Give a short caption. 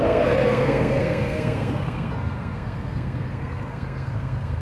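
A vehicle driving past.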